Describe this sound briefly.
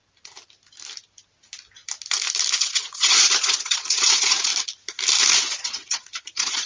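Clear plastic packaging bag crinkling and tearing as it is pulled open by hand.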